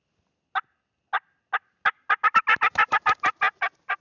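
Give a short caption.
Hen turkey fly-down cackle imitated on a mouth call.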